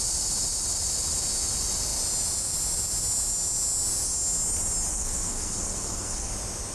Soundscapes > Nature
Cicadas Close
Field Recording of some close cicadas
Bug, Natural, Recording, Nature, Day, Cicada